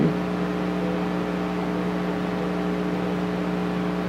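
A steady low electrical hum of several unchanging tones over faint hiss, in a pause between speech; the last syllable of a word is cut off at the very start.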